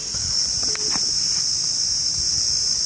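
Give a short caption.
Bread pakoras deep-frying in hot oil: a steady high sizzle, with a few brief louder sounds over it.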